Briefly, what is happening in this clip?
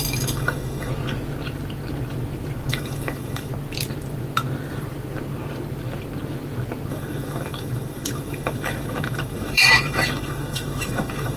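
Eating with cutlery: a few sharp clinks of a fork against a dish.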